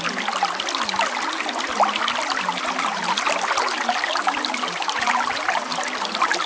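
Running water trickling and babbling steadily, like a small stream, with many small splashes and plinks.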